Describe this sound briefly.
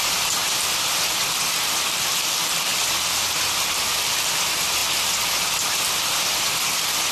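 Steady rain: an even hiss with faint scattered drop ticks.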